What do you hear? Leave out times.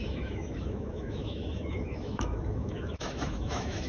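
Small brush rubbing against the edge of a leather handbag: faint scratchy strokes.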